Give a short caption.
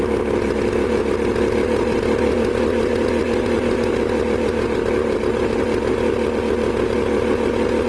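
Johnson 40 hp outboard motor running steadily on a test run after a water pump repair, its cooling stream now pumping strongly.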